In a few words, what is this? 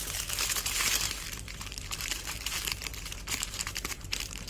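plastic bag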